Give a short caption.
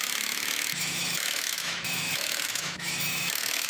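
A power wrench running the lug nuts onto a truck's wheels.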